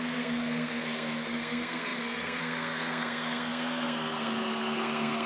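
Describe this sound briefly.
Pulling tractor's diesel engine running flat out under load as it drags the weight-transfer sled, its pitch sagging slowly as the load builds.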